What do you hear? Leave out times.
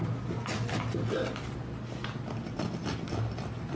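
Serrated knife sawing through the crust and paper baking mould of a panettone.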